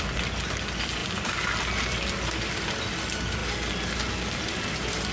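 Udon noodles, pork and greens sizzling in a hot nonstick pan as dark soy sauce goes in and they are stirred: a steady crackling hiss with light clicks from the spoon.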